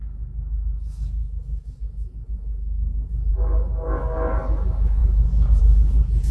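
A steady low rumble that grows louder, with a brief held hum-like tone about three and a half seconds in lasting over a second.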